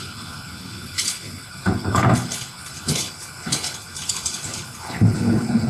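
A few light clicks and knocks of cookware being handled at a gas stove, spaced irregularly, the loudest about one and a half seconds in.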